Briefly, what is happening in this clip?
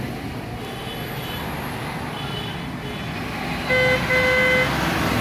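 Tractor horns sounding as tractors drive past.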